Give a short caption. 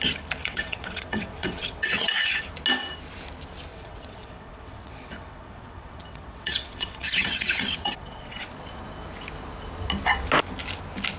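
A metal fork beating egg and cream in a ceramic bowl: long runs of fast, rhythmic clinking of the fork against the bowl. Later come shorter bouts of clinking and scraping as grated mozzarella is stirred into the mixture.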